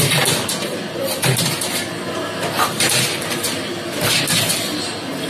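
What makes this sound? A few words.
dog paws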